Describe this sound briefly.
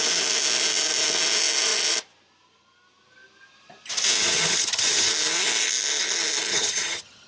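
Arc welding on the steel floor of a Land Cruiser body tub: two runs of steady crackling from the arc.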